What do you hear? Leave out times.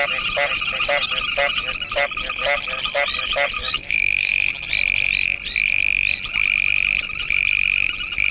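Frogs of several kinds calling in a chorus. A few long calls open it.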